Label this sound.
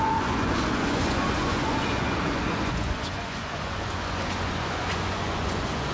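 traffic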